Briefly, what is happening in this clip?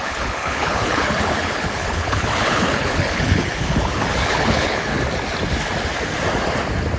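Small lake waves lapping and breaking on a gravel shore and boat ramp, with wind buffeting the microphone.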